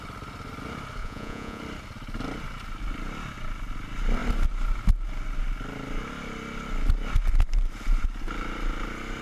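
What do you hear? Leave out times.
Enduro dirt bike engine heard from on the bike while riding a rough trail.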